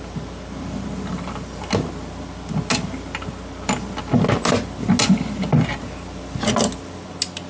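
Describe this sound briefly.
Metal clicks and clacks from a single-stage reloading press as its handle is worked to seat a bullet in a 224 Valkyrie case and the loaded round is taken out.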